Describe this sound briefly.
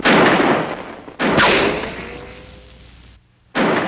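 A gunfight of revolver shots: about fifteen sharp reports at uneven intervals, each trailing off in a rolling echo.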